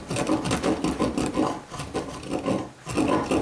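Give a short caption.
Spokeshave cutting along the curved end profile of a wooden leg in repeated shaving strokes.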